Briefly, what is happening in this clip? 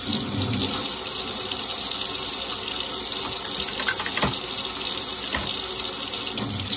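Kitchen tap running, its stream pouring over a kitchen knife blade and into a stainless steel sink as the knife is rinsed.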